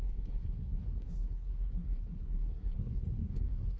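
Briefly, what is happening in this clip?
Steady low rumble of a moving taxi, engine and tyre noise heard from inside the car's cabin.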